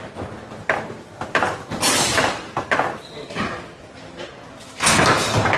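Foosball table in play: sharp clacks of the ball striking the player figures and the table, and the rods sliding and rattling through their bearings, loudest in a rattle of about a second near the end.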